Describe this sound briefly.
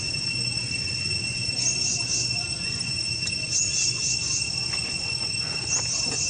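Forest insects calling.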